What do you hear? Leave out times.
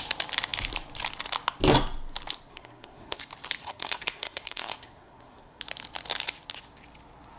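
Foil trading-card booster pack wrapper crinkling as it is handled and opened.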